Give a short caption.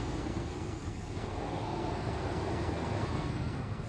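Heavy diesel engine and water-cannon pump running steadily, heard from inside the cab of a mine water truck.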